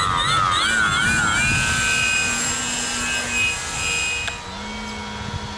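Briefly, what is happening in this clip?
Electric motor and propeller of a Multiplex Park Master 3D model plane whining.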